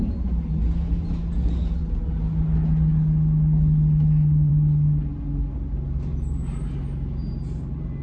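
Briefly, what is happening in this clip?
Single-decker bus engine and drivetrain heard from inside the passenger cabin while the bus is under way.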